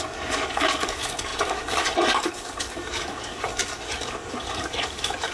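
Two dogs jostling over a water bowl: faint scuffling and small clicks over a steady hiss, with one brief sharper sound about two seconds in.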